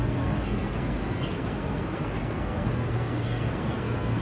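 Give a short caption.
Steady city traffic hum, with faint bird chirps scattered through it.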